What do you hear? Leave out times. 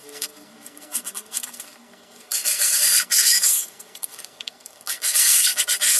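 Power drill boring holes through the top edge of a plastic junction box, in three short loud bursts of cutting with small clicks and rattles between them.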